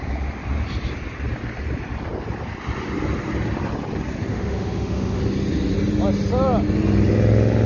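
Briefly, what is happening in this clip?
Vehicle engines driving off a car meet.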